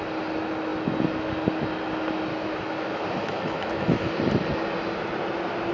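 Boeing 747-400F's four jet engines running at low power as it rolls out after landing: a steady rush of engine noise with a steady hum, and a few short thumps about a second in and again around four seconds in.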